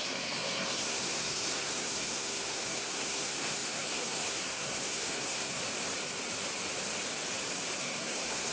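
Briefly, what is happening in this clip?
Heavy rain pouring down steadily, with water running across a flooded paved floor.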